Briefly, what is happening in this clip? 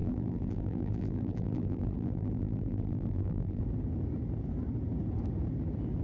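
Jet airliner at takeoff power, heard from inside the cabin: a loud, steady rumble of engine and runway noise through the takeoff roll and liftoff.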